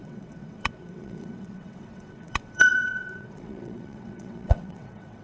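A few sharp clicks and knocks, and about three seconds in a single clear metallic ding that rings out and fades over about half a second.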